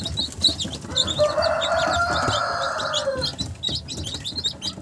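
A brood of newly hatched chicks (Rhode Island Red, Black Australorp and Barred Plymouth Rock) peeping over and over in quick high cheeps. About a second in, a lower, longer sound joins them for some two and a half seconds.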